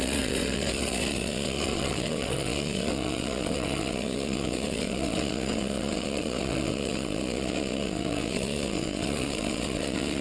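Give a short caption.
Yamaha WR426F dirt bike's single-cylinder four-stroke engine running under load while climbing a rocky trail, its pitch rising and falling with the throttle.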